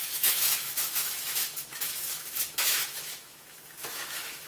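Kitchen tap running into a sink while hands are washed under it, the splashing hiss coming and going in uneven spells.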